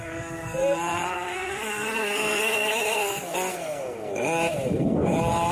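HPI Baja 5B RC buggy's small two-stroke petrol engine revving, its note rising and falling with the throttle, with a deep dip and a quick climb back up about three and a half seconds in.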